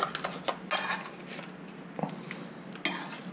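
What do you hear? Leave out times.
A metal spoon clinking and scraping on a ceramic plate and against crisp fried corn taco shells as cubes of fish are spooned into them.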